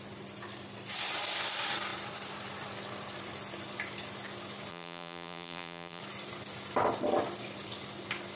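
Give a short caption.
Flour-coated eggs (kwek kwek) deep-frying in hot oil in a metal pot, sizzling and crackling.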